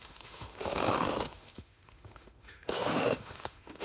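Utility knife slicing through packing tape and cardboard on a box, two scraping cuts about two seconds apart, then a short sharp click near the end.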